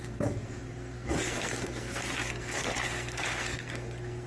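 Newspaper packing and heat packs rustling and crackling as they are pulled out of a fish-shipping box, with a sharp knock about half a second in.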